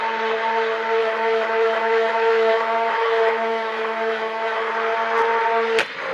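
Stick blender motor running steadily in raw soap batter, pulsed to thicken the batter from light trace toward a pudding-like trace. It stops about five and a half seconds in and starts again just before the end.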